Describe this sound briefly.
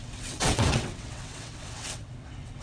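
Handling noise as someone lifts wrapped padded bundles off a stack and sets them on the floor.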